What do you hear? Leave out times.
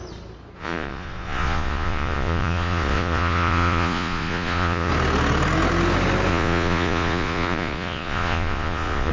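Tractor engine running steadily with a deep throb.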